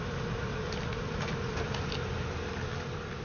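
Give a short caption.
Greenhouse ventilation fan running: a steady mechanical hum with a constant mid-pitched whine over a low rumble, and a few faint clicks.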